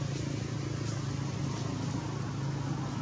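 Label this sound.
engine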